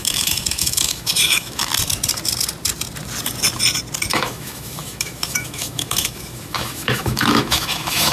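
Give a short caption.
A kitchen knife blade scraping shavings off a hard, dried cake of cleaning paste in repeated short strokes.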